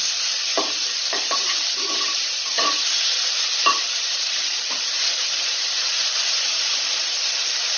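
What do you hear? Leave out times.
Chopped onion sizzling steadily in hot oil and ghee in a metal kadhai, with a spoon stirring it and clinking against the pan several times.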